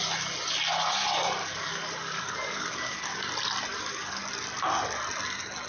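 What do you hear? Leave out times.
Water being poured into a pan of hot tomato-onion gravy, splashing and bubbling, with several brief louder moments.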